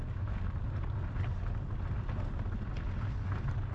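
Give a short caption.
Steady loud wind rumble on the microphone of a camera riding along on a mountain bike, with frequent small clicks and rattles over it.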